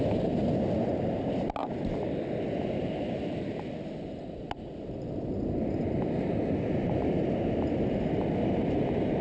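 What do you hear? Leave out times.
Steady low rush of surf breaking on a sandy beach, swelling and easing, with a few short sharp clicks from handling.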